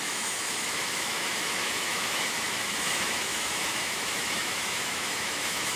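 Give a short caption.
Electric blower of a homemade tornado-vortex rig running up to speed.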